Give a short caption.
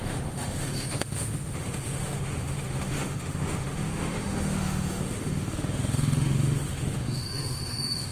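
Small motorcycle engine running steadily under a ride through street traffic.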